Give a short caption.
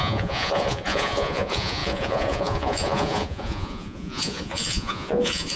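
Heavy steel tie-down chain clanking and rattling as it is pulled through the hands and hooked to a ratchet chain binder.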